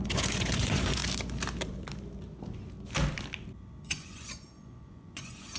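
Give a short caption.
Food-preparation handling noises: a few sharp knocks and clinks.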